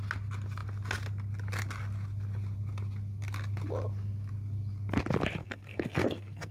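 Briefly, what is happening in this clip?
Paper crinkling and rustling as a folded paper dragon puppet is handled.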